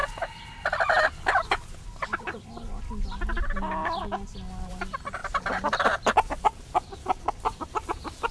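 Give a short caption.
Flock of chickens, hens and roosters, clucking and calling in many short pitched calls, some coming in quick runs.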